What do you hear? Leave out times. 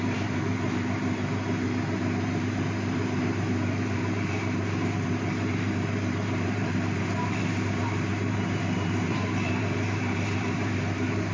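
Samsung microwave oven running at full power, giving a steady, unchanging hum while it cooks.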